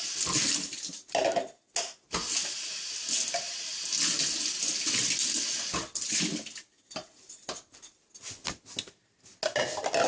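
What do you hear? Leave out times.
Water running from a tap into a sink.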